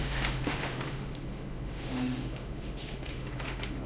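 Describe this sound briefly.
Steady low electrical hum with a scatter of faint clicks and rustles from hands fiddling with a whiteboard marker.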